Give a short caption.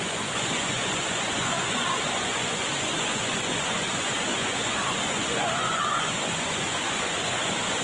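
Steady, even rush of a waterfall, with water cascading over rocks close by.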